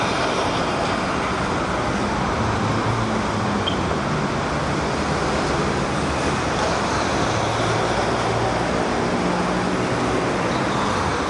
Av. Rio Branco, RJ. - Av. Rio Branco
Av. Rio Branco, height Teatro Municipal. -- Av. Rio Branco, altura do Teatro Municipal.